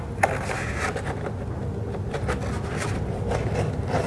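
Light rustling of dense packing foam and a few small clicks as the Glowforge Aura's laser head is handled and worked out of its foam insert.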